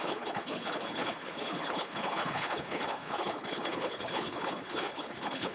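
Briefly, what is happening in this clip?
Wheels of the Colossus wooden roller coaster train clattering along the track at speed, heard from a seat on the train: a dense, continuous rattle of rapid irregular clicks with a thin steady high whine over it.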